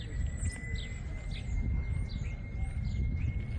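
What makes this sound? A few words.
bird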